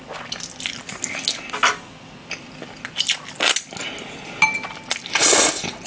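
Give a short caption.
Close-miked eating of jjolmyeon, chewy cold noodles with a crisp fried topping: slurping and wet chewing, broken by many short crunches.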